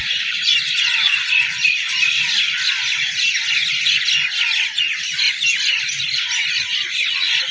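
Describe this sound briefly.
Dense, steady high-pitched chorus of birds chirping over the fields.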